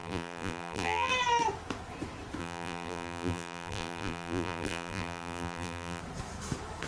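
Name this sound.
cat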